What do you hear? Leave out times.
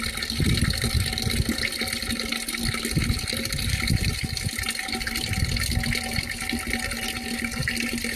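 A small spring's stream of water pouring steadily, with occasional low rumbles underneath.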